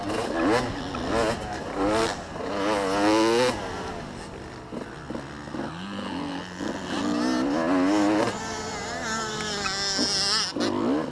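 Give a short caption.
Motocross dirt bike engine revving up and dropping back over and over as the rider accelerates, shifts and rolls off through the track's turns and straights, heard through a helmet-mounted camera with wind buffeting.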